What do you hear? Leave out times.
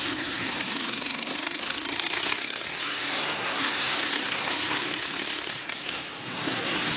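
A motorcycle engine running and revving inside a wooden Wall of Death drum, the noise filling the drum, with crowd voices underneath.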